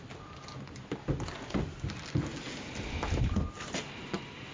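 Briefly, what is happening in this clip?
Cardboard box being handled and turned over on a wooden table: scattered taps, scrapes and light thumps.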